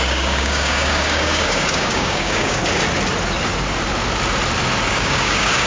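Diesel trucks passing close by: a Hino 500 box truck goes past with a low engine drone that fades about one and a half seconds in, then a smaller light truck approaches over steady road traffic noise.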